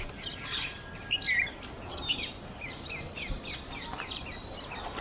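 Small birds chirping: many short, quick chirps repeating throughout. Brief rustles of tent fabric and poles as a dome tent is put up, the loudest right at the start.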